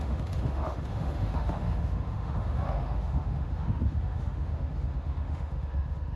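Engine of a tracked Argo Frontier 8x8 amphibious ATV running under load as it churns through broken ice and slush, with splashes of water and ice about a second and a half and three seconds in.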